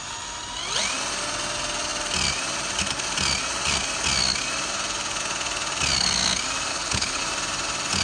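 Cordless drill spinning a brushless permanent-magnet washing-machine motor as a generator: a steady whine that rises as the drill speeds up about half a second in. The whine then sags in pitch briefly about five times, each sag with a low thump, as the motor's output wires are touched together and the short circuit brakes it.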